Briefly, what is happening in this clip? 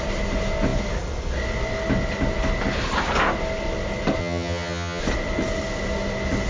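Wide-format inkjet printer running.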